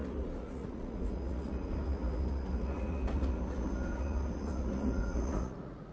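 A steady low rumble, like a moving vehicle, with faint thin high whines over it. It fades away near the end.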